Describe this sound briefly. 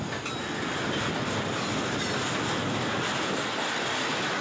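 Freight train cars rolling past close by: steel wheels running along the rails with a steady clatter and some wheel squeal, as autorack cars give way to double-stack container cars.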